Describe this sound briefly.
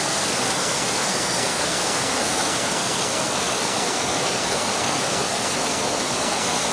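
Small river waterfall and rapids: white water pouring steadily over rocks in an unbroken rush.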